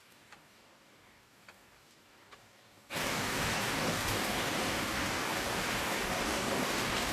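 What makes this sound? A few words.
clock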